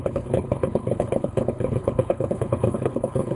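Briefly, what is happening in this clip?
1973 Johnson 50 hp two-cylinder two-stroke outboard motor running steadily just after a choked start, out of the water on a garden hose.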